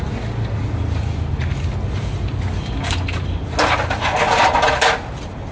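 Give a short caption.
Scattered clicks and knocks of laser printer parts being handled during disassembly.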